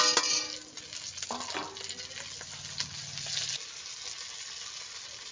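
Freshly ground masala paste sizzling in hot oil and onions in a kadhai, stirred with a metal spatula that scrapes and clinks against the pan. A loud ringing scrape comes in the first second.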